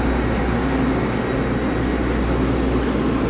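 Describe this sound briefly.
Steady hum of a stationary Taiwan Railway EMU3000 electric multiple unit standing at the platform, its on-board machinery giving a constant low drone with a faint held tone above it.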